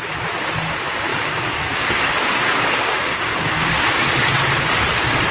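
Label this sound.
rain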